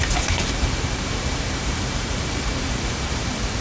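A quick run of small sharp clicks from handling a perfume sample vial and paper blotter while dabbing the scent on, then a steady faint low hum of room noise.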